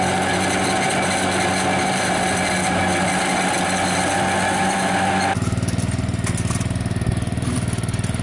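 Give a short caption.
Onion harvesting machine running, a steady hum with a high whine as its roller conveyor carries onions.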